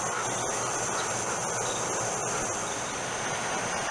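Steady, high-pitched chorus of insects, a continuous even buzzing trill.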